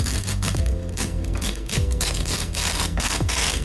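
Plastic packaging rustling and crinkling as an item is unwrapped and handled, a quick irregular run of rubs and scrapes.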